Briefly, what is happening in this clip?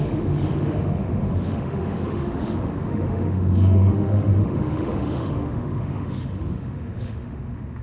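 Outdoor background.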